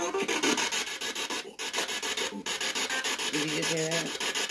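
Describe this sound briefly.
Spirit box radio sweeping rapidly through stations.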